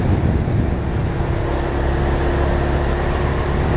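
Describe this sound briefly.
TVS Raider 125's single-cylinder engine running steadily at an even cruise of about 55 km/h, under a steady rush of wind and road noise.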